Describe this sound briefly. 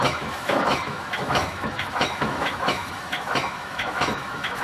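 Metra commuter train running along the track, heard from inside the car: a steady rumble with a quick run of wheel clicks over rail joints and switches.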